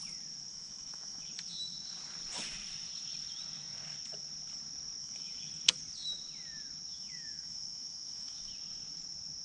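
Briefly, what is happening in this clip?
A steady, high, shrill insect chorus in summer woodland.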